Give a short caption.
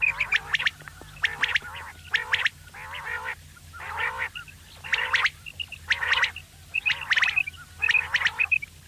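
Female common quail calling over and over.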